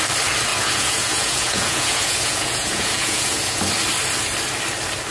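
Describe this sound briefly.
Chicken drumsticks sizzling in a thick tomato-and-onion masala in a frying pan as a wooden slotted spatula stirs them, with a couple of soft knocks of the spatula on the pan. The sizzle grows gradually quieter.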